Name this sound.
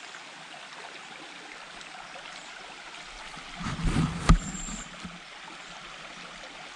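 stream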